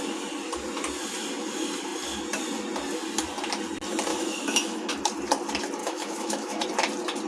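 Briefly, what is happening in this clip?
A plastic spoon stirring semolina and buttermilk into a paste in a glass bowl, with faint scattered scrapes and small taps against the glass over a steady low background hum.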